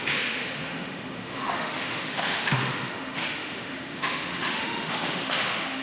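Youth ice hockey play in a rink: scattered knocks and thuds of sticks, puck and boards over a steady hiss of skates on the ice.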